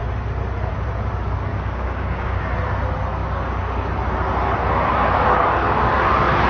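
Bugatti Veyron and LaFerrari engines at full throttle, heard from a distance, with a steady engine drone growing louder as the cars race closer. A rushing noise swells in about four and a half seconds in.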